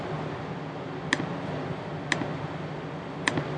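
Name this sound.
computer mouse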